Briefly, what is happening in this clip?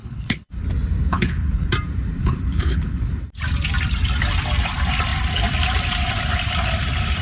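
Raw fish being cut up with a knife, with a run of sharp knocks, about seven, as of a blade chopping.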